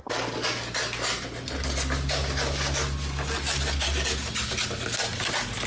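Scissors snipping through printer paper to cut out a portrait line drawing for a tattoo stencil, with quick repeated snips and paper rustling as the sheet is turned. A steady low hum runs underneath.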